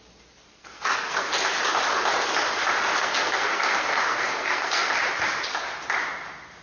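Congregation applauding, starting about a second in and lasting about five seconds before dying away near the end.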